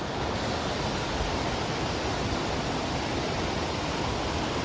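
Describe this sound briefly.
Mountain stream rushing over rocks in small cascades: a steady, loud hiss of water.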